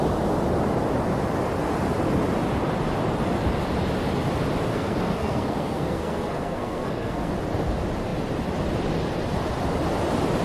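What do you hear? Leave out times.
Small waves breaking and washing up a flat sandy beach.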